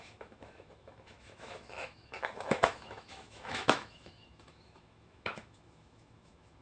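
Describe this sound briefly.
Paper and takeaway packaging rustling and crinkling on a table as a paper cutlery sleeve is torn open, napkins and a paper hash brown bag are handled, and a pancake box is opened.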